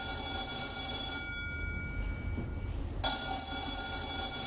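Telephone bell ringing: one ring that dies away, then a second ring starting about three seconds in.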